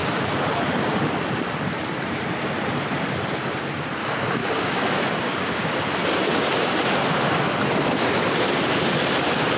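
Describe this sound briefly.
Wind buffeting the microphone over choppy sea water washing, a steady rushing noise that swells and eases a few times.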